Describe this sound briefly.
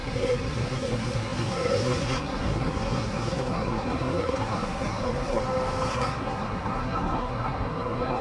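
Metre-gauge MBC electric train running past.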